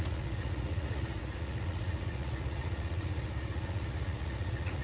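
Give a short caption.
Semi truck's diesel engine idling steadily, a low even hum, with a couple of faint clicks over it.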